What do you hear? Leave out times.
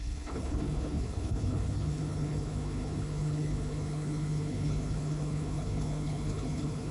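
Samsung front-loading washing machine running with its drum turning.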